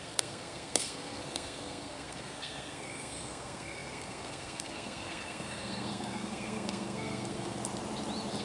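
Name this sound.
birds and engine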